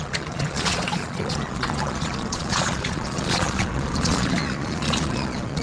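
Hands scooping water from a shallow stream and splashing it onto the face: a string of short, irregular splashes and drips over a steady, quiet wash of flowing water.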